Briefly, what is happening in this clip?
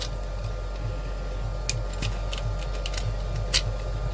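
Light clicks and taps of a plastic fuel filter cover from a Mercruiser Cool Fuel Module being handled while its new O-ring is fitted.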